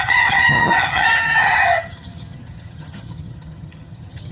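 A rooster crowing once for about two seconds, loud and pitched with a rising and falling shape. Near the end, a few faint, short, high chirps from small birds.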